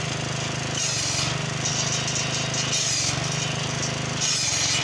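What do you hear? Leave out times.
Petrol-engine-driven circular saw with a carbide-tipped blade cross-cutting acacia logs.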